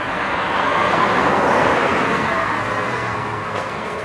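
A car passing by: road noise that swells to a peak about halfway through and then fades away.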